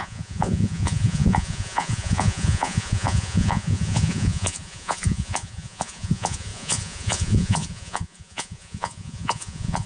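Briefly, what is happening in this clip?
Wooden pestle pounding chilies in a wooden mortar to make chili sauce.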